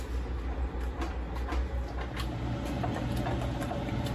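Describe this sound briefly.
Wire potato masher mashing cooked beans in a stainless steel pan, with irregular soft squelches and clicks as it presses against the pan bottom. A steady low hum underneath.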